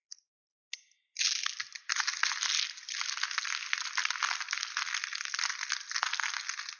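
Thin, dry soap plates being crushed and crumbled between the fingers: a few faint clicks, then about a second and a half in a dense run of fine crackles and snaps that stops suddenly near the end.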